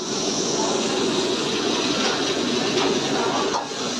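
Gas wok burner running steadily under a wok, with aromatics frying and a metal ladle stirring, giving a few light clicks near the end.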